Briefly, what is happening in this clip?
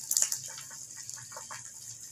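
A pot of vegetable broth bubbling on the stove while a spoon scrapes thick blended spice paste out of a blender jar into it, with small clicks and scrapes of metal and glass.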